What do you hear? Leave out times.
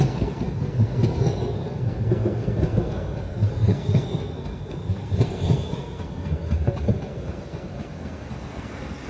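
Street traffic dominated by a tram going by.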